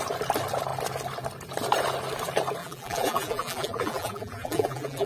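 A hand sloshing and scrubbing a plastic mask in a bucket of muddy water: continuous splashing and swishing, with many small splatters.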